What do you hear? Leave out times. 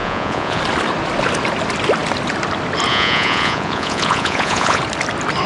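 Shallow river water splashing and swishing as a freshly bled chinook salmon is rinsed by hand in the current, over the steady sound of the flowing stream.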